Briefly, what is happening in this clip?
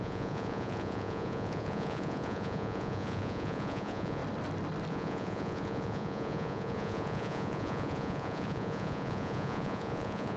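Engine of a small rail vehicle running steadily as it travels along the track, a constant low drone with rolling noise.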